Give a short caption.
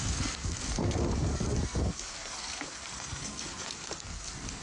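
Heavy rain driven by strong storm wind, pattering hard on the balcony, with gusts buffeting the microphone in a low rumble.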